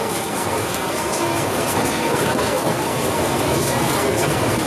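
Electric rack-railway train of the Montenvers line (Strub rack) running on its track, a steady rumble of wheels and rack gear, with a couple of sharp clicks about two and a half seconds in.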